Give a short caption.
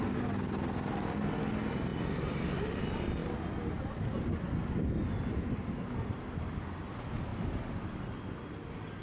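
Street traffic.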